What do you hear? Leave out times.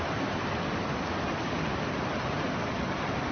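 Steady rushing noise of floodwater running down a desert wash, an even wash of sound with no breaks.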